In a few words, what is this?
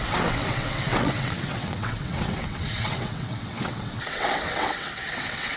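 garden tool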